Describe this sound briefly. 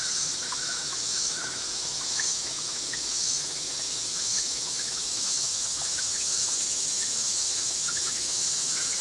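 Steady high hiss of trickling spring water, with insects calling.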